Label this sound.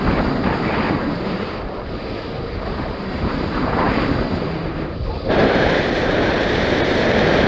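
wind noise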